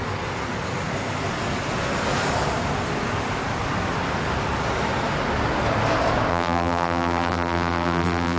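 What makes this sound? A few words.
traffic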